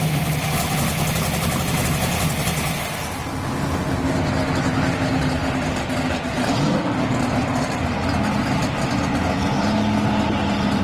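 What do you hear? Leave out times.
Twin-turbo, alcohol-injected V8 of a Pro Mod '70½ Camaro idling with a rough, crackly exhaust.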